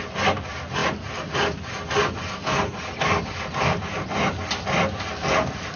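Rhythmic rasping strokes, about two a second, evenly repeated.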